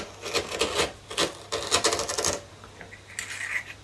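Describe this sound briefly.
An 18th-century-pattern hand chisel paring shavings from the edge of a hardwood block, pushed by hand in runs of short scraping strokes with brief pauses between runs. A faint steady low hum lies underneath.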